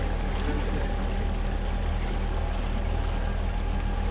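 Fishing boat's engine running steadily at low speed, heard from on board as a constant low hum with water and wind noise over it.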